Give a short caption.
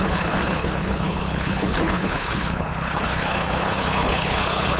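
Pressure washer running steadily with a constant mechanical drone, its pitch swelling and dipping slightly a few times.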